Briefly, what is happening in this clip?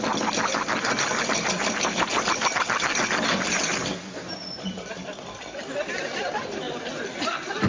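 Chemistry lab glassware apparatus rattling and bubbling fast and loud as it boils over with smoke.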